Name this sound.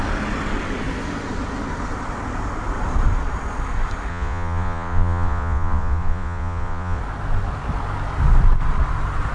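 light aircraft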